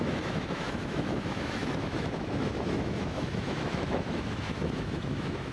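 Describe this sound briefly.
Wind blowing over the microphone.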